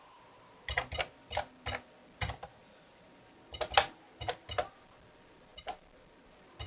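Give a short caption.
Keys on an old home computer's keyboard clicking as commands are typed, in irregular clusters of quick presses with short pauses between words.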